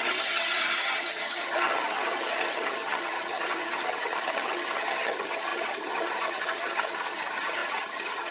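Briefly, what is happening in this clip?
Commercial flushometer toilet (Crane Hymont bowl) flushing.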